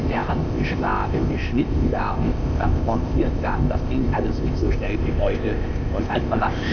cologne, dom cathedral, tourist guide
inside the cathedral - a tourist guide explaning historical details of the church
soundmap nrw - social ambiences and topographic field recordings
Deutschland, European Union, 23 April 2010